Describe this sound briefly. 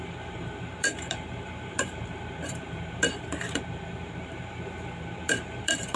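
A serving spoon tossing chopped vegetable salad in a ceramic bowl, clinking sharply against the bowl about a dozen times at irregular intervals, over a steady low hum.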